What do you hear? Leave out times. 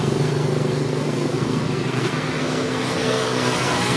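A motor vehicle engine passing by.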